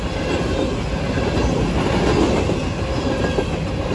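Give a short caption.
Freight train cars rolling past at speed, wheels clacking in a steady rhythm over the rail joints under a continuous rumble, with a steady ringing tone from the wheels on the rails.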